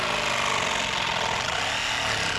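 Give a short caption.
A small engine-driven machine running steadily with dense, rapid low rumbling.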